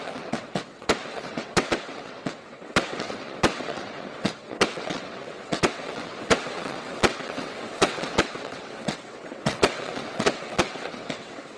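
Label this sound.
firework barrage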